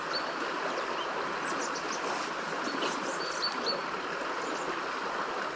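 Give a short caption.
Steady rush of stream water flowing, with a few faint short high chirps now and then.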